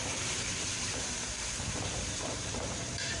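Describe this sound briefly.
Metal spatula stirring kikil and vegetables in a steel wok.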